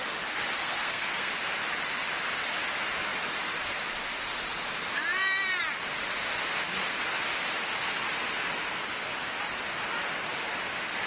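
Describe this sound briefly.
Heavy tropical downpour driven by strong gusting wind: a loud, steady rush of rain.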